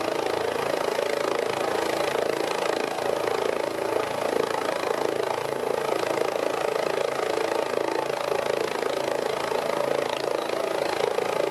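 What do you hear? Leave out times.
Medical helicopter running steadily at idle on the ground after landing, turbine and rotor noise.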